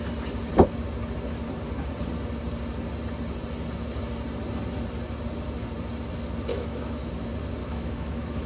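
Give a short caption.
Scattered knocks and clicks of a new oil filter and tools being handled while it is fitted to a boat's diesel engine.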